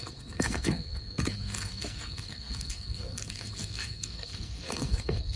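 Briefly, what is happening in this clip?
Goat kids scuffling and stepping about.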